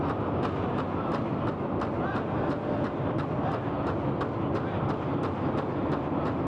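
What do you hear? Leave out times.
Powwow drum group.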